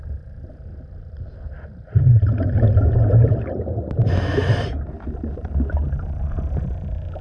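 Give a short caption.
A diver breathing through a regulator underwater.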